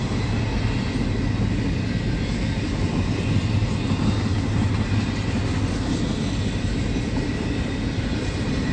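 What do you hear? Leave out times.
Freight train of double-stack container well cars rolling past close by: a steady rumble of steel wheels on rail.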